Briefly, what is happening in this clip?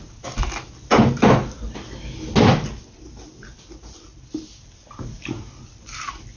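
A person biting into and chewing corn on the cob, with short, sudden mouth noises scattered through.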